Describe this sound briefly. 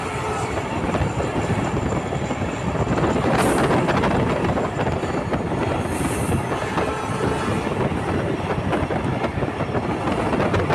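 Empty test train running at about 90 km/h over a rail bridge: a steady, loud rumble of wheels on the rails, with a few sharp clicks.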